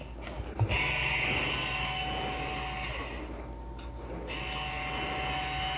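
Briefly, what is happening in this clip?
A few handling clicks.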